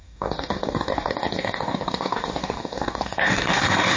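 Water bubbling in a zigzag-neck glass bong as smoke is drawn through it: a fast, steady gurgle that turns louder and hissier about three and a half seconds in.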